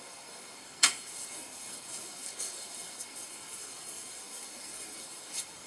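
Knife blade stroked back and forth on a Yaginoshima suita Japanese natural sharpening stone, a faint steady scraping. A sharp click stands out about half a second in, and a smaller one near the end.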